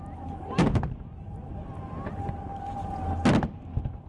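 Aerial firework shells bursting: a quick cluster of two or three bangs about a second in, and another loud bang near the end.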